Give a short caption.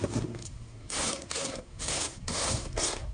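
Washed sapphire gravel being pushed and spread by hand across a flat sorting surface, the pebbles scraping and clinking against it in repeated sweeps.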